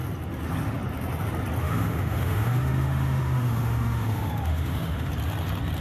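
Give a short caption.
Monster truck engines revving and accelerating, their pitch rising and falling repeatedly as the trucks drive and jump.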